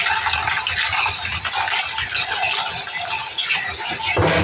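Hot braising broth poured in a steady stream from a stainless steel stockpot into a stainless steel tray, splashing over chunks of pork and radish as the tray fills. A brief louder burst comes about four and a half seconds in.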